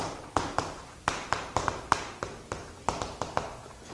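Chalk writing on a chalkboard: a quick, irregular run of sharp taps and short scratches, about four or five a second, as letters are written.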